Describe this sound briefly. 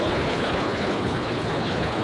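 Surf and wind noise over a motorboat's engine.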